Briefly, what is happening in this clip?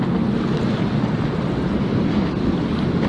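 Motorboat engines droning as boats run across choppy water, the pitch wandering up and down. Waves wash and wind buffets the microphone.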